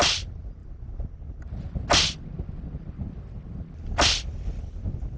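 Three short, sharp breathy bursts, about two seconds apart, from cats crowded at a food bowl, over a low rumble.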